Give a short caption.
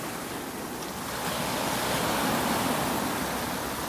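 Ocean surf.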